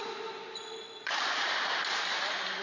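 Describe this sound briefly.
Rally of paleta cuir pelota.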